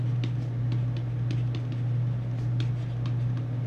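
A stylus tapping and sliding on a tablet screen as words are handwritten, making light irregular clicks over a steady low hum.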